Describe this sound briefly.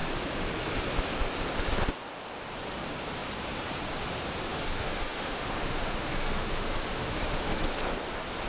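Ocean surf breaking and washing over a rock ledge, with wind buffeting the microphone.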